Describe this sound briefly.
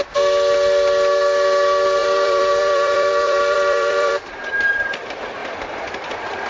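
Small live-steam locomotive of a 15-inch gauge railway running along the track with a steady running noise.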